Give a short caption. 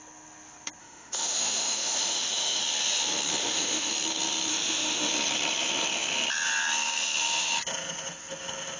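Wood lathe running with a steady hum while a turning tool cuts into the spinning yew workpiece near the chuck, parting part of it off. There are two long loud scraping cuts.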